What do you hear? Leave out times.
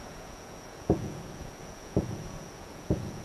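Distant aerial fireworks shells bursting: a series of about seven dull booms, each trailing off in a rumbling echo.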